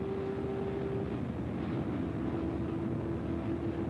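Porsche 936's turbocharged flat-six running hard, heard from inside the cockpit over wind and road noise. Its steady note drops a step in pitch about a second in, then holds.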